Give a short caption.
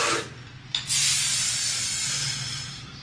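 A lifter's breathing during a deadlift pull: a short sharp breath in.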